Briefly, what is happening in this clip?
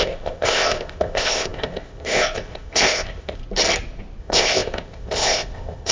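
Motorcycle seat being unfastened with a screwdriver and handled off its mount: a few scattered knocks.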